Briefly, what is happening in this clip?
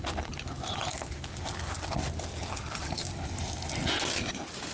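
Close-miked chewing of a mouthful of soft, cream-topped donut.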